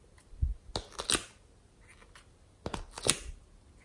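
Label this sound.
clay mould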